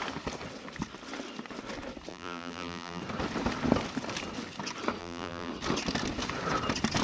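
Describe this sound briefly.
Mountain bike ridden along a dirt singletrack: tyres rolling over the dirt, with a constant stream of quick knocks and rattles from the bike over bumps and roots.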